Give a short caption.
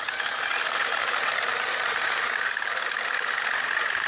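HO scale model train running past on the track: a steady whir of the locomotive motors and wheels on the rails, with a few faint clicks.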